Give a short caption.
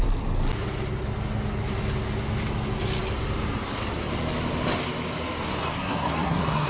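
Diesel engine of a loaded goods truck running as the truck drives slowly across a bumpy harvested field. Its pitch rises and falls with the throttle.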